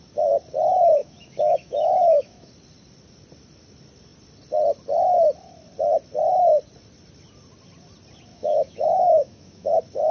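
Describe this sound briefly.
Spotted dove cooing: four phrases of low, arched coos, the first three of four notes each and the last of six.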